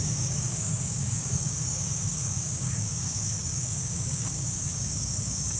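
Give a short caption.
Steady, high-pitched insect chorus buzzing without a break, over a faint low rumble.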